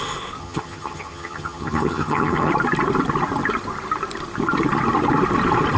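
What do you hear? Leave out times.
Scuba diver breathing through a regulator underwater: a short hiss on each inhale.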